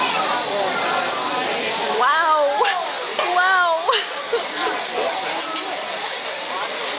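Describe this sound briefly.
Vegetables sizzling on a hot teppanyaki griddle under busy restaurant chatter.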